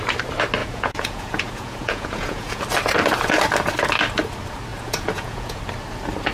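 Retort pouch crinkling and rustling in short scattered crackles as it is handled and squeezed to push out a block of pork chow mein, busiest about three to four seconds in.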